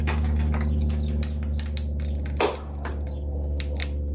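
Hydraulic floor jack being pumped to lift the heavy engine end of a car, giving a run of short clicks and creaks with one loud metallic clank about two and a half seconds in, over a steady low hum.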